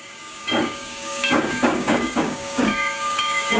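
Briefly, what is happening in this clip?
Steam locomotive's cylinder cocks venting with a steady loud hiss as it starts off.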